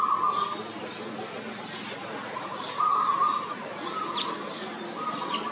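Birds calling: a repeated held call of about half a second, heard four times and loudest at the start and about three seconds in, with thin high chirps and a couple of quick falling notes in between.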